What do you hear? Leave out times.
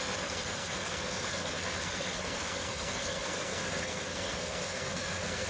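Gleaner R75 combine running with its threshing and rear straw-chopper drives engaged: a broad mechanical rush.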